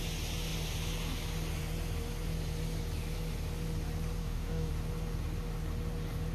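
Canal boat's diesel engine running steadily, a low even drone with a faint steady hum above it, over a wash of water and air noise.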